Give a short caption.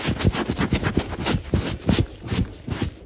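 Damp sponge scrubbing a fabric sofa cushion: a fast, irregular run of short rubbing scuffs.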